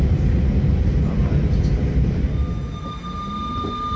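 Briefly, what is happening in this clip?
Loud, steady low rumble of a train running, heard from inside the carriage.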